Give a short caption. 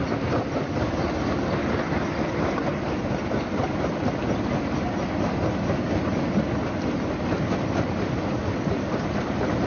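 Stone jaw crusher running under load, rock rattling and grinding between the jaws in a steady, dense clatter over a low rumble.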